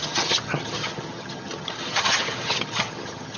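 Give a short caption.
Paper pages and inserts of a handmade journal being handled and turned.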